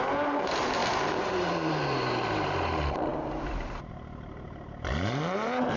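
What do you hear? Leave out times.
Toyota MK5 Supra's 3.0-litre turbocharged B58 straight-six revved repeatedly while standing, through a valved catback exhaust and catless downpipe with the valves open.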